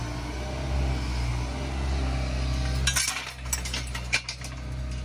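Hyundai 160 excavator's diesel engine running steadily. A little over two and a half seconds in, a quick cluster of metallic clanks and clinks as the lifting magnet on the bucket comes down on the trash and snaps scrap metal up against it.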